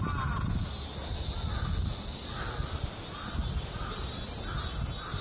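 Crows cawing: a few loud caws at the start, then a run of fainter caws about every half second.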